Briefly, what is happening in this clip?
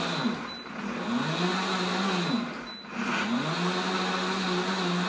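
AMZCHEF 2000 W stand blender running on its pulse setting with water in the jug, as a cleaning cycle that loosens dirt.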